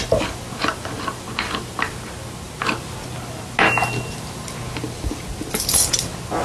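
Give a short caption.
Light clinks and knocks of a metal tablespoon, a steel funnel and plastic bottles being handled on a wooden cart.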